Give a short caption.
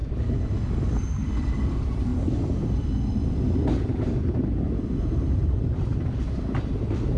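Sightseeing trolley train rolling along the track, heard from its leading coach: a steady low rumble of wheels and running gear.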